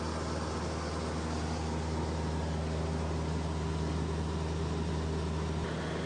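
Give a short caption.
Cessna 172's piston engine and propeller droning steadily, heard inside the cabin in cruise.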